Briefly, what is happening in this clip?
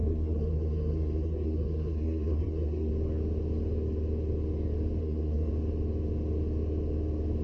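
Cabin drone of a Cessna 172M Skyhawk in flight: its four-cylinder Lycoming O-320 engine and propeller running steadily at a constant power setting, loud and even.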